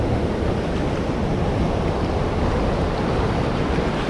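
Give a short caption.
Pacific Ocean surf breaking and washing up a sandy beach in sheets of foam. It makes a steady rush of water that swells and eases as the waves come in.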